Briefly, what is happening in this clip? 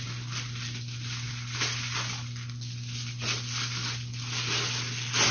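Clear plastic bag crinkling and rustling as a camera lens is unwrapped from it by hand, with a few louder crackles.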